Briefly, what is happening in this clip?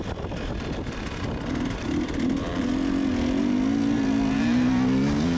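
300cc two-stroke enduro motorcycle engine under way. It revs up hard several times, its pitch climbing and dropping back as it accelerates through the gears, and runs more steadily in between.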